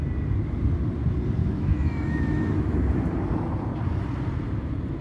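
Frightened ragdoll cat meowing outdoors. A cry trails off just after the start, then one long meow about two seconds in drops in pitch and holds, and another begins near the end. A steady road-traffic rumble runs underneath.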